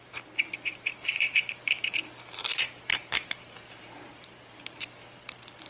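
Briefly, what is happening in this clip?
A metal lock pick and tools working in a picked pin-tumbler lock cylinder: scattered small metallic clicks and scratchy scrapes, irregular.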